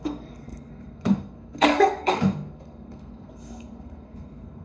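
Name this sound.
cough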